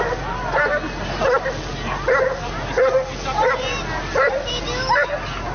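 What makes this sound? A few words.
dog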